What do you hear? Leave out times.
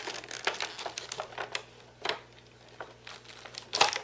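Cardboard box and clear plastic packaging being opened and handled.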